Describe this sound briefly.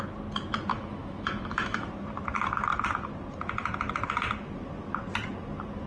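Typing on an FL MK870 keyboard with lubed Durock Lavender switches, PBT keycaps and a stainless steel plate, recorded through a phone's microphone.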